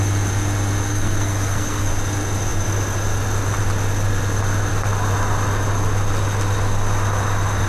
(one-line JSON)
{"title": "Niévroz, Rue Henri Jomain, electric gate", "date": "2011-12-24 18:31:00", "description": "Electric gate and a plane near the end.\nSD-702, Me-64, NOS.", "latitude": "45.82", "longitude": "5.07", "altitude": "184", "timezone": "Europe/Paris"}